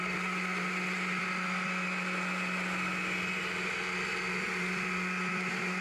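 Two-stroke carving chainsaw held at high revs while its bar cuts into a small log. It runs at one steady pitch with no change in speed.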